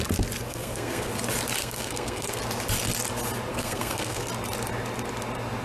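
Crafting supplies handled in a cardboard box: a few knocks about half a second in, then light crinkling of cellophane packaging around a paper pack, settling to a faint steady hum.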